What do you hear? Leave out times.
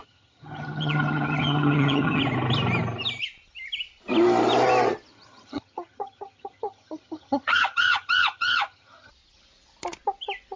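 A run of animal calls: bird-like clucking and chirping in bursts.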